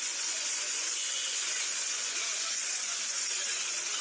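Street noise at a minibus station, played back from a phone video: minibus engines running under the indistinct voices of people, over a steady hiss.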